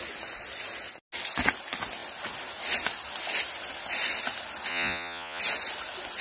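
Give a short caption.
Outdoor forest ambience with a steady high buzz, first with regular footsteps on a dirt path at a walking pace.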